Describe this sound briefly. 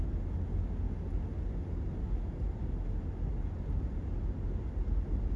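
Steady low rumble of road and tyre noise inside a car cruising at highway speed.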